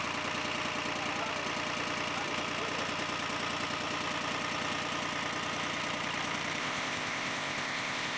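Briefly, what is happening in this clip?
Yanmar YM1510D compact tractor's diesel engine running steadily, turning a home-made apple scratter through its power take-off. The scratter is a spinning drum with screw heads as cutters, and it is shredding apples.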